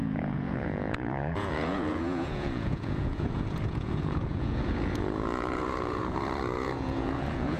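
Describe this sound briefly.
Motocross dirt bike engine revving up and down repeatedly as the rider works the throttle through corners and straights, heard loud from a camera mounted on the bike.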